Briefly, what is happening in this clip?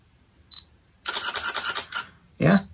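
Fujifilm GFX100 shutter firing in short rapid bursts.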